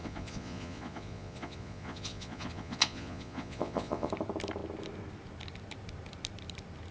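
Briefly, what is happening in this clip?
Light scattered clicks and taps of small metal parts of a vape mod's button assembly being handled and screwed together with a precision screwdriver.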